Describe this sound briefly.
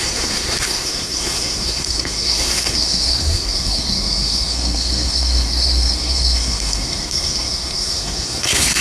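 Forest insects chirring steadily in a high, fast-pulsing drone.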